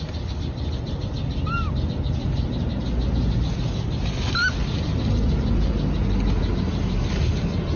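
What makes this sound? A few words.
animal call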